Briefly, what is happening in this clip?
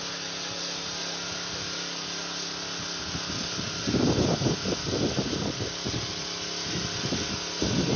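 A small engine runs steadily.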